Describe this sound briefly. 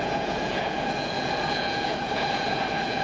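Stockholm Metro C14 subway car running, heard from inside the car: a steady rumble of wheels on rail with a whine that slowly drops in pitch.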